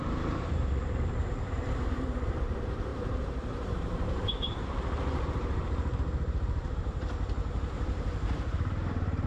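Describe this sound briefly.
Motorcycle running while being ridden, a steady rumble mixed with wind noise on the microphone.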